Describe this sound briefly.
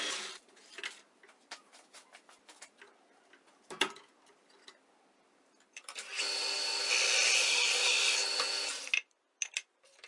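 A drill turning a homemade hole saw made from a spent CO2 airgun cartridge, boring holes into a pine board.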